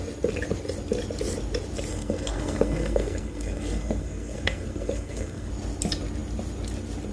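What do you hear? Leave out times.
A dog lapping liquid from a ceramic mug.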